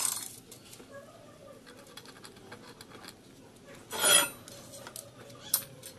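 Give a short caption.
Steel pieces being handled on a work surface.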